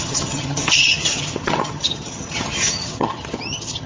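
Tennis ball hits during a rally on a hard court: two sharp pops about a second and a half apart, with short high squeaks near the end.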